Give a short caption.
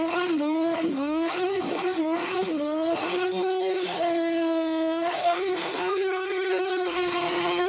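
Sport motorcycle engine held at high revs through a rear-tyre burnout.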